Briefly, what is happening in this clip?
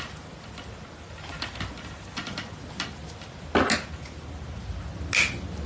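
Handling noise from ribbon and deco mesh being worked by hand.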